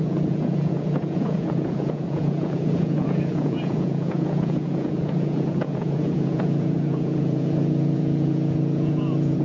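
Towing motorboat's engine running steadily at speed, a loud low drone, with wind buffeting the microphone.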